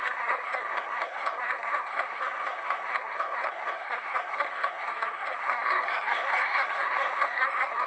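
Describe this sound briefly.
ALCO C-628 diesel engine sound from a LokSound Select decoder, played through a Scale Sound Systems high bass speaker in an HO-scale model locomotive.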